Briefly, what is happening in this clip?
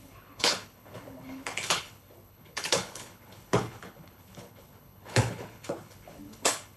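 Cardboard boxes being handled and rummaged through: rustling and scraping.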